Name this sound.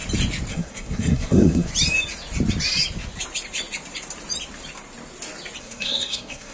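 cage birds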